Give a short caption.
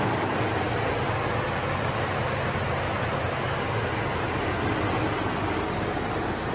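The 6.4-litre HEMI gas V8 of a 2018 RAM 5500 runs at idle just after starting.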